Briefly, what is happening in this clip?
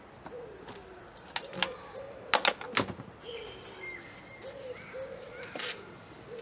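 A pigeon cooing over and over, with a dozen or so sharp clicks and taps from hand work on a motorcycle.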